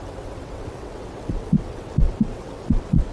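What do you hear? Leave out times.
Heartbeat.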